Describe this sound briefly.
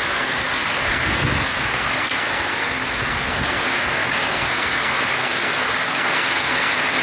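Heavy rain falling steadily on a zinc roof, with runoff pouring off the roof edge onto the ground.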